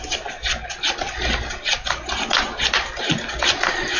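Sleeved Magic: The Gathering cards being shuffled and handled by hand: a faint run of irregular sharp clicks and soft rubbing.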